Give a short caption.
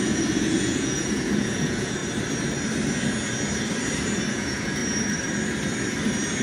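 Sound decoder of an N scale Union Pacific GTEL gas-turbine locomotive model running, playing a steady, jet-like gas-turbine whine.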